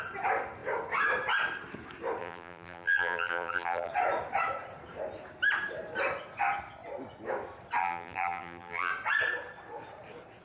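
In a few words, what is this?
dog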